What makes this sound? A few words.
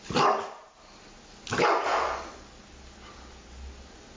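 dog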